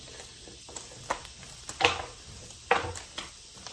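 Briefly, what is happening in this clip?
Rubber-jacketed extension cord rubbing and slapping against an arm and shirt as it is wound into a coil around the forearm and elbow: a few short rustles.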